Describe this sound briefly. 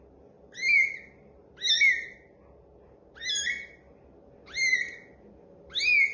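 Newborn kitten mewing.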